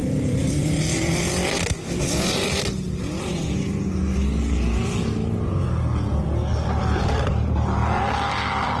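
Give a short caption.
4x4 engine revving hard under load while climbing a soft sand dune.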